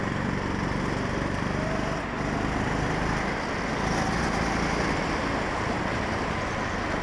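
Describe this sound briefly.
Small petrol engine of a rental go-kart heard from on board while driving a lap, its pitch rising and falling as the throttle opens and closes through the corners, with steady rumble from the kart.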